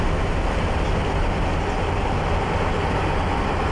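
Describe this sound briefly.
Boeing 737-800 jet engines running with a steady rumble as the airliner comes in on final approach and lands.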